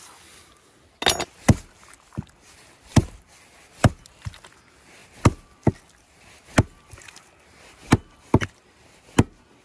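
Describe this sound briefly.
Hatchet chopping through beef and bone on a wooden board.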